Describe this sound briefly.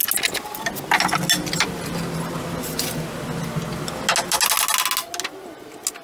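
Claw hammer driving nails into timber slats on a wooden frame: runs of quick, sharp strikes broken by short pauses.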